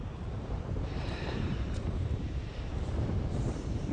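Wind buffeting the microphone in a steady low rumble, with the sea washing over the rocks behind it.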